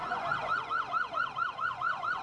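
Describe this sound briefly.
Police vehicle siren sounding a loud, rapid warble that holds steady.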